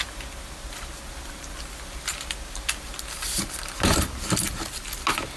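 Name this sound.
tripod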